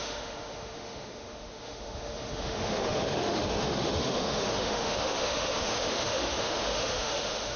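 Ocean waves washing in: a rushing noise that swells to its loudest about two and a half to three and a half seconds in, then slowly dies away.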